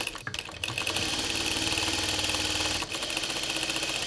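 Single-needle industrial sewing machine running steadily at speed, making a fast, even chatter of needle strokes as it stitches a satin ribbon through a loop folder presser foot. There is a brief dip about three seconds in.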